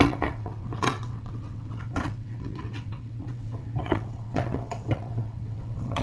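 Hand-cranked Stampin' Cut & Emboss machine rolling a plate sandwich with an embossing folder through its rollers, giving off a series of faint, irregular clicks and creaks.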